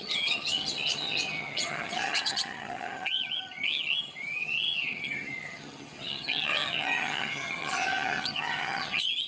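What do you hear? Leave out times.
Orange-headed thrush singing vigorously.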